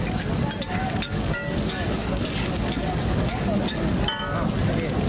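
Chopped boiled eggs, chillies and onion sizzling in oil on a large flat iron tawa, with a steel spatula scraping and clacking against the griddle in sharp, irregular strikes, two of them ringing out louder.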